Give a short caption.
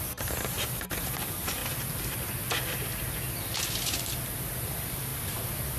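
Outdoor ambience: a steady low rumble and a steady high hiss.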